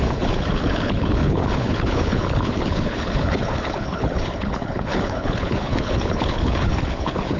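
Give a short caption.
RFN electric dirt bike going down a steep rocky descent: a continuous rattling clatter of the bike's chassis and suspension and its tyres over loose rocks.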